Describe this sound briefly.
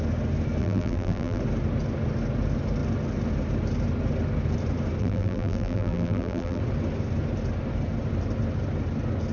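Hydraulic vibratory pile hammer clamped on a steel piling casing, running with a steady deep hum.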